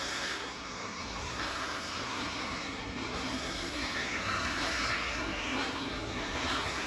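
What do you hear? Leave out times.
Steady running noise of a pig barn's ventilation fans, with pigs grunting and squealing faintly in the pens.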